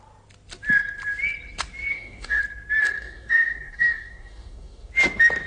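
A man whistling a simple tune of short held notes that hop between two pitches, with a few sharp knocks and clicks in between.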